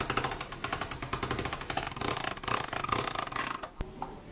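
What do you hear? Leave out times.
Hand-cranked steel pasta machine rolling very dry egg pasta dough through its rollers, giving a long run of rapid fine clicking from the crank and gears.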